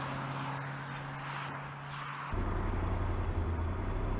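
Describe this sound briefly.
2017 Porsche Panamera engine and exhaust.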